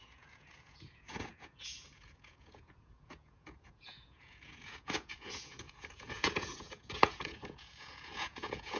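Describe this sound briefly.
Scissors cutting a glossy magazine page.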